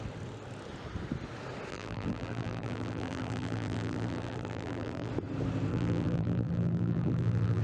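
A motor's steady, pulsing drone, growing louder in the second half, over the hiss of wind on the microphone.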